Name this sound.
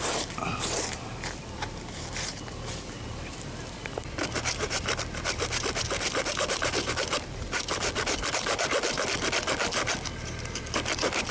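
hand saw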